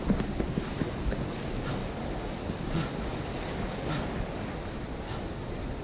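Surf washing in over the sand at the water's edge, with wind buffeting the microphone. A few short clicks come between about half a second and a second in.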